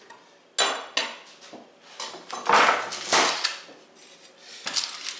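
Knives knocking down onto a wooden cutting board about a second in, then a foil-lined metal baking sheet dragged across the board, scraping with the foil rustling, and a few light knocks near the end.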